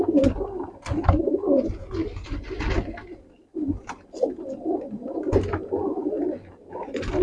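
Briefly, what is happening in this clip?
A crowd of domestic pigeons (Dub wala and Sialkoti breeds) cooing together in many overlapping calls that never stop. A few brief sharp sounds are scattered through.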